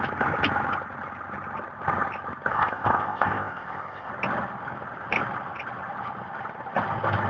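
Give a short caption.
Car engine running while the car is driven across rough grass, heard from inside the cabin, with many irregular knocks and rattles as the car goes over bumps.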